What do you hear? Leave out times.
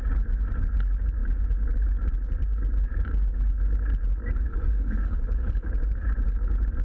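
Steady low wind rumble on an action camera's microphone during a mountain bike climb, with tyres crunching on a gravel road and many small clicks and rattles from the bike.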